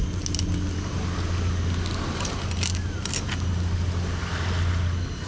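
A steady low motor hum, with a few short scrapes and ticks from a knife working along a filleted needlefish.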